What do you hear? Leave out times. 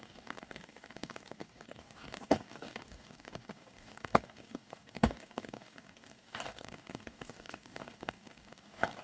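Light rain: a faint steady patter with scattered drops landing in loud, sharp, irregular taps.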